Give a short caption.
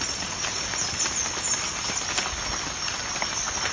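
Steady high-pitched insect drone.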